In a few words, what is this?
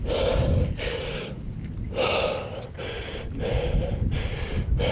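breathing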